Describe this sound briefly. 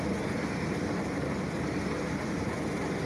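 Museum-preserved Morgan-type feathering paddle wheel with iron paddles, turned by an electric motor. It runs steadily, giving an even, continuous mechanical noise.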